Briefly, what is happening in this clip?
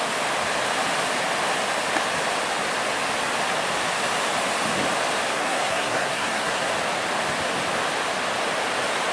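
Ocean surf breaking, heard as a steady, even rushing wash.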